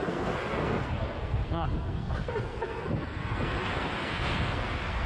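Small waves washing up on a sandy beach, with wind buffeting the microphone as a steady rumble underneath.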